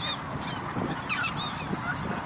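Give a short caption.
A flock of gulls calling, many short cries in quick succession, with a few louder single calls standing out among them.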